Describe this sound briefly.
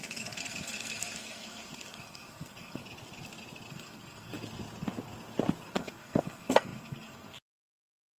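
Coal-fired live-steam garden-scale light railway locomotive by Reppingen running around the track.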